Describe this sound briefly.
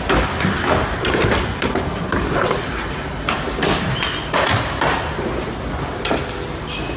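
Skateboard rolling on concrete, with repeated sharp clacks from tricks as the tail pops, the board hits ledges and the wheels land. In the later part a louder, steady rumble of wheels rolling on asphalt takes over.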